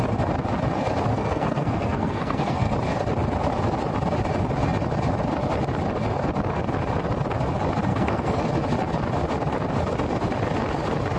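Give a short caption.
12420 Gomti Express passenger train running along the track, heard from on board as continuous rail and running noise.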